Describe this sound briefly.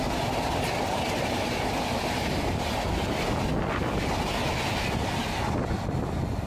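An express train hauled by an electric locomotive passes at speed.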